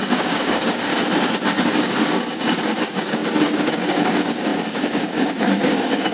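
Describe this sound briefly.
Aircraft engine noise: a steady, loud drone with a thin, high, steady whine above it.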